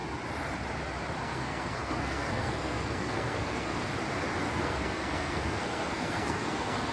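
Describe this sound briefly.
Rushing water of a mountain stream, a steady even roar that slowly grows louder.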